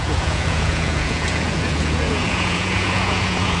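Hailstorm: hail and rain falling steadily on the road and surroundings, with the low steady hum of an idling car engine underneath.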